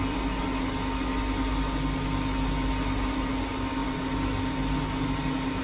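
A steady low hum under a faint, even hiss.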